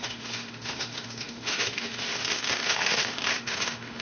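A cookie package crinkling as it is handled and opened, a run of irregular crackles.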